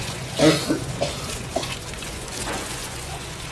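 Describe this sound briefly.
People eating coconut-braised chicken thighs.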